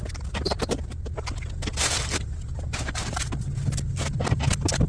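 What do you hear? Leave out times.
Plastic toys being picked up off the floor and dropped into a plastic carrier bag: irregular clattering knocks with a few bursts of bag rustling, over a steady low hum.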